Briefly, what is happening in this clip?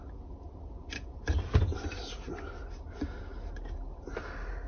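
Irregular light metal clicks and knocks as an intake valve and a Briggs & Stratton valve spring compressor, holding the valve spring fully compressed, are worked into a small Briggs & Stratton engine block.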